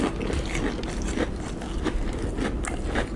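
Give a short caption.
Close-miked biting and chewing of crispy deep-fried breaded shrimp donuts.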